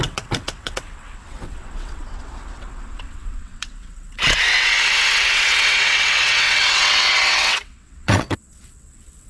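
Metal bits clinking and rattling in a plastic tool case. Then a Milwaukee M18 SDS-Max rotary hammer, fitted with a ground rod driver, runs steadily for about three seconds, starting about four and a half seconds in and stopping sharply. A single thump follows.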